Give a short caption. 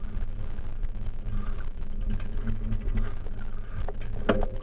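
Wind and riding noise buffeting a bicycle-mounted camera's microphone, a steady low rumble with a few knocks.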